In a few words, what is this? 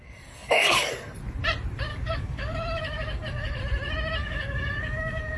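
cat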